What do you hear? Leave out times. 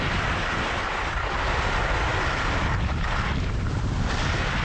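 Wind buffeting an action camera's microphone at skiing speed, a continuous loud rumble with a hiss of skis running over the snow on top.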